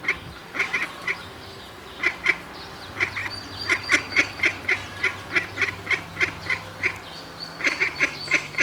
a duck with thirteen ducklings walking them around the courtyard of an order. quacking with each other constantly.